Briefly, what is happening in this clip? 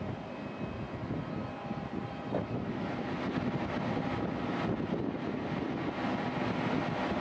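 Route bus engine running with a steady hum and cabin noise.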